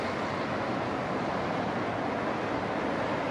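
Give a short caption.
A steady rushing noise with no clear events.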